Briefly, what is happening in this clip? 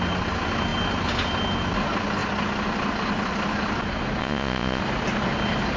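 Fire engine's diesel engine running steadily.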